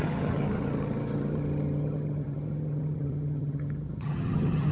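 2022 Mustang Mach 1's 5.0 L V8 exhaust through a Steeda H-pipe and factory active exhaust in normal mode, fading as the car drives away, its note falling steadily in pitch. About four seconds in, a louder, uneven low rumble cuts in abruptly.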